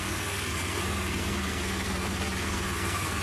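A 2016 BMW R1200GS Adventure's liquid-cooled boxer twin idling steadily.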